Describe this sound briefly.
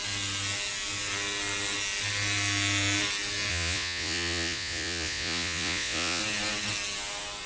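Electric hair clippers buzzing.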